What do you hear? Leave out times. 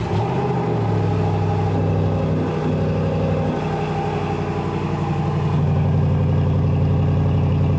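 Lamborghini engines being revved repeatedly while parked, many quick blips with the pitch rising and falling. After a short break a different car's engine starts and runs steadily at idle.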